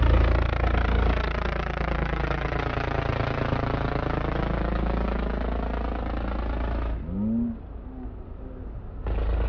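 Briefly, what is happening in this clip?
John Deere 5050D tractor's three-cylinder diesel engine running loud at high speed as it drives close past.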